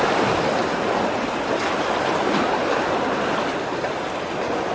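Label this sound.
waves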